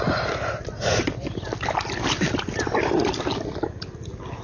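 Bare hands digging into and pulling apart wet mud: faint squelches and soft knocks of clods breaking, coming irregularly.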